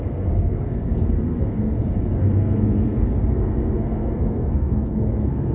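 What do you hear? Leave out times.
Steady low rumble of a car driving, heard from inside the cabin.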